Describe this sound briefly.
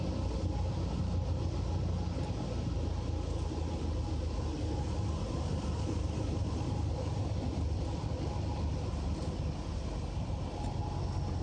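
Cessna 182's piston engine and propeller droning inside the cabin with wind noise, on final approach to landing.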